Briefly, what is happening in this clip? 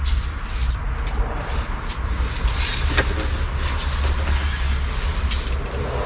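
Loose metal bolts and washers clinking and tapping as they are handled and started by hand into the bolt holes of a rear-seat platform. Scattered sharp clicks.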